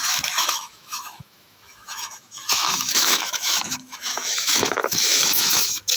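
A parcel being opened by hand: its paper and cardboard packaging torn and crinkled in irregular bursts of rustling. There is a brief pause about a second in, and a sharp, louder rip near the middle.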